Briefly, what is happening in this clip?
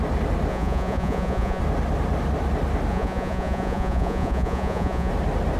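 EMD G12 diesel-electric locomotive rumbling past at crawling speed.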